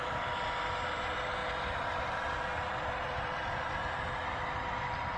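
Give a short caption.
HO scale model locomotive running on the layout, its DCC sound decoder playing a diesel engine sound through a small speaker, with a steady high hum.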